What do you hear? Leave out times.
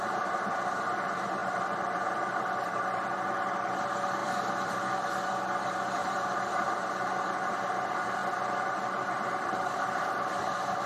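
Triumph Tiger 800 XRt's three-cylinder engine running steadily at cruising speed, with an even, unchanging pitch.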